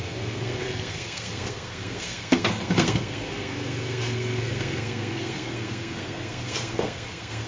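Plastic spatula stirring thick cake batter in a glass bowl, with a few sharp knocks against the bowl a little over two seconds in and another faint one near the end, over a steady low hum.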